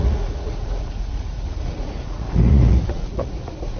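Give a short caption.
Low rumbling gusts of wind on the microphone, with a couple of sharp plastic clicks from air filter parts being handled and fitted on a scooter.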